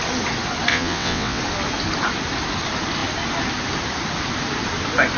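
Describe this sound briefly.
Water trickling and splashing as a bamboo ladle is poured over hands at a shrine purification basin, with people talking in the background.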